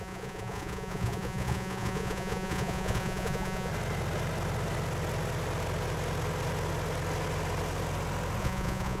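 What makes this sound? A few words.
car engine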